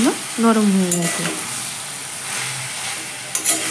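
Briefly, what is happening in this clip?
Vegetables frying in oil in a metal kadai, sizzling steadily.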